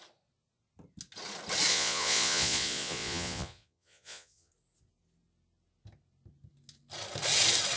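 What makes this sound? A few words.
power drill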